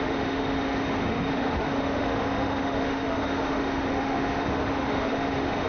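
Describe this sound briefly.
Steady mechanical hum of running machinery: a constant low tone over an even whirring noise.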